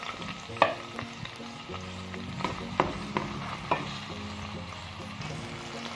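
Sliced carrots sizzling in hot oil in a metal wok as they are stirred, with a few sharp clicks and scrapes of the spatula against the pan.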